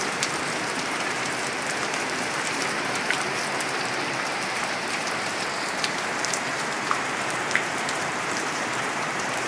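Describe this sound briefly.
Steady rain: an even hiss with scattered sharp ticks of single drops.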